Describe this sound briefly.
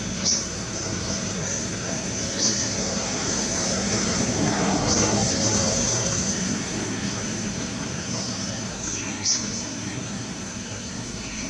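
Outdoor ambience.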